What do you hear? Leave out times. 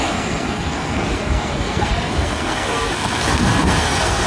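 Small sea waves washing on a beach, with wind gusting on the microphone.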